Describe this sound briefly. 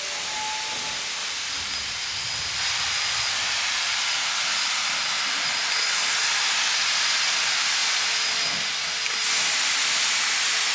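Steam locomotive approaching with its cylinder cocks open, blowing a loud steady hiss of steam.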